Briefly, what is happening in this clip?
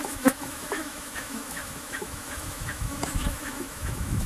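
Dense, steady buzzing of a defensive honeybee colony swarming around its opened hive, with scattered clicks and knocks.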